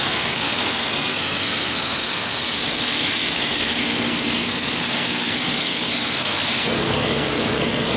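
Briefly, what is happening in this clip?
Borewell drilling rig running steadily under load, with a loud rushing hiss over the engine.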